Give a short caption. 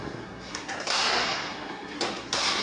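An old cage lift's mesh sliding door being worked.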